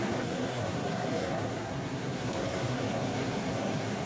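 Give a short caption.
2004 Chevrolet Silverado engine idling steadily with the hood open, with the air-conditioning compressor running and the system blowing cold again after a refrigerant top-off.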